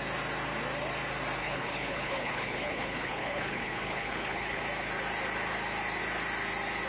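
A small engine running steadily: an even, unchanging drone.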